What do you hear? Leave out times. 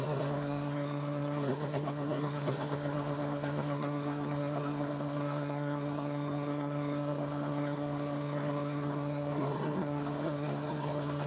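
Table-mounted angle grinder fitted with a sanding disc, running steadily with an even motor whine, while a piece of acrylic is pressed against the disc to sand its corners round.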